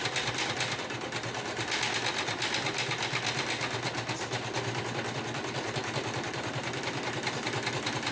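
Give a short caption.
Singer Quantum Stylist EM200 computerized embroidery machine stitching a design at speed: a fast, even patter of needle strokes over a low motor hum.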